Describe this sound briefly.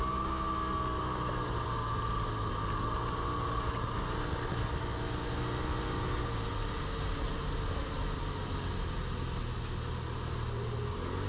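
Vehicle engine running under load, revving up and easing off again and again.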